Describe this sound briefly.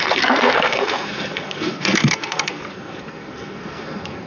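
Handling noises as an angler takes up a catfish rod on a bite: rustling, splashy bursts.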